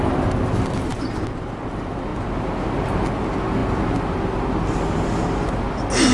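Inside an Enviro200 MMC single-deck bus cruising along a main road: a steady engine and road rumble with a faint whine. About six seconds in, a brief loud hiss with a falling tone.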